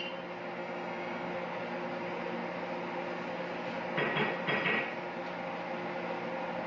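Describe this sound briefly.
Steady hum of a kitchen appliance.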